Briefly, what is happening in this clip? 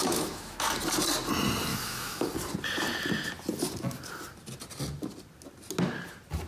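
Fiberglass screen mesh and rubber spline rustling and scraping as they are pressed by hand into an aluminum screen frame's channel, with a few sharp clicks.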